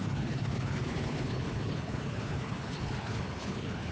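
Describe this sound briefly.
Steady street traffic noise: a low, continuous rumble of passing road vehicles.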